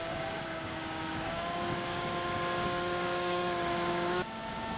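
Electric motor and propeller of a Bixler 3 RC plane running at steady high throttle, a loud even whine with wind rush over the onboard camera. The whine drops in loudness and shifts in pitch about four seconds in.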